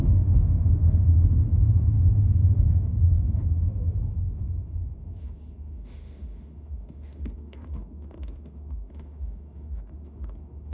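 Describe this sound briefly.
Road and engine noise of a car being driven, a steady low rumble.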